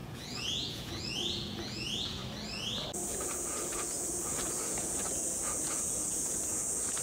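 Wild animal calls: a run of short sweeping calls repeating about every two-thirds of a second, cut off abruptly about three seconds in by a steady high-pitched insect buzz with scattered clicks.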